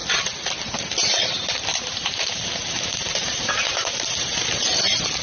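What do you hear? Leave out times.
Small puti fish frying in mustard oil in a wok, with a steady sizzle, while a metal spatula turning them scrapes and clicks against the pan again and again.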